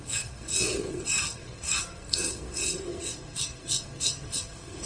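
Fingertips rubbing textured rust-effect paint paste onto a stainless steel tumbler: a dozen or so short, faint rubbing strokes that come quicker toward the end.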